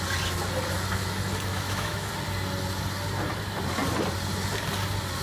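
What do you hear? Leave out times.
Caterpillar 322 hydraulic excavator's diesel engine running steadily with a low hum while its demolition attachment breaks down a brick house wall. Several sharp cracks and thuds of breaking and falling masonry cut through.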